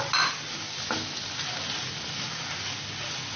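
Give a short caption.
Duck eggs and onion masala sizzling in a hot nonstick frying pan while a spatula stirs them. About five sharp scrapes and knocks of the spatula against the pan stand out over the steady sizzle.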